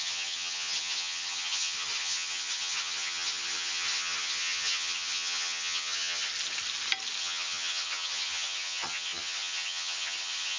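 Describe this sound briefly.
Flap steak slices frying in hot butter in a cast-iron pan.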